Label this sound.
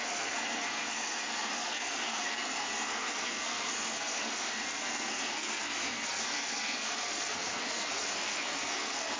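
steam locomotive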